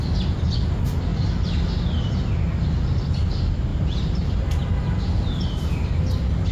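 Small birds chirping over and over, short high chirps that fall in pitch, over a steady low rumble of outdoor background noise.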